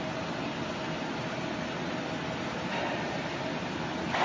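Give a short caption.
Air-bubble vegetable washing line running with shredded potato: a steady, even mechanical and water noise, with a faint steady hum.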